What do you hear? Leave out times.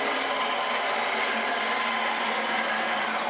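Electric brushed motor of a PowerMate L-1 stair-climbing hand truck running its ball-nut screw drive to lower the lift carriage.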